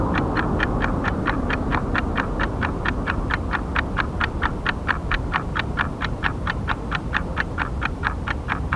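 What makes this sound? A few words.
ticking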